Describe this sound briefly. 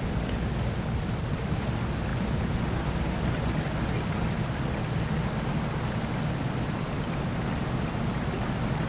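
Evening chorus of crickets and other night insects: a continuous high trill with a regularly pulsing chirp under it, over a low steady hum.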